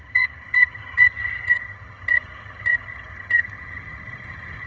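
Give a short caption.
Paragliding variometer beeping its climb tone in short high pips.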